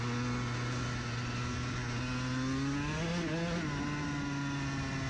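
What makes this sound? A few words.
dirt bike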